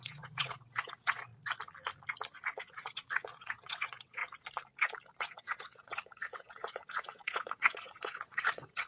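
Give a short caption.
Two German Shepherd puppies lapping and chewing milk-soaked food from a metal bowl, a rapid run of wet lapping clicks.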